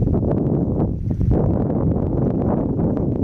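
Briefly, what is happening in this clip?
Wind buffeting the microphone outdoors: a loud, steady, low rushing noise with no clear pitch.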